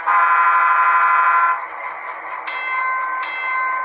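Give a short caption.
Model diesel locomotive sound from a Soundtraxx Tsunami 2 decoder, played through a small round speaker in an HO scale F7: three air-horn blasts, the last two almost run together, over the steady hum of the idling engine sound.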